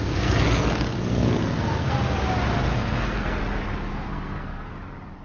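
Biplane engine and propeller running in flight, with wind rushing past, steady and then fading out over the last two seconds.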